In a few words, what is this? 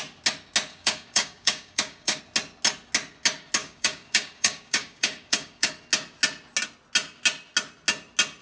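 hammer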